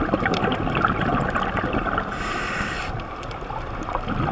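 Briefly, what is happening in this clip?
Scuba breathing heard underwater.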